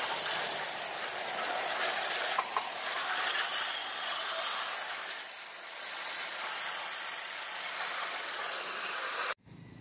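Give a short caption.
Hopper-fed sandblasting gun blasting grit onto an aluminium motorcycle crankcase.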